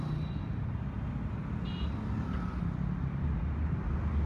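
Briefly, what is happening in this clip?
Heavy road traffic of cars, motorcycles and auto-rickshaws passing close by, a steady rumble of engines and tyres.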